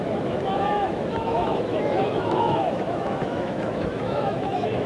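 Stadium crowd at a soccer match: a steady din of spectators, with individual voices calling and shouting through it.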